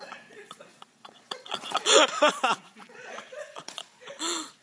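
People laughing and exclaiming, loudest about two seconds in, with a short held vocal sound near the end.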